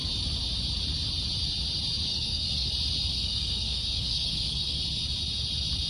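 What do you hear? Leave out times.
Steady chorus of night insects, a continuous high-pitched drone, over a faint low rumble.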